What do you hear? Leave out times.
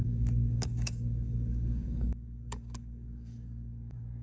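Small sharp clicks and taps of metal tweezers and a spudger working an opened iPhone's internal brackets and flex-cable connectors, over a steady low hum.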